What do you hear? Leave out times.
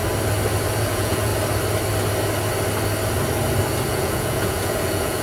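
A steady low mechanical hum with a constant hiss over it, like a motor or engine running without change.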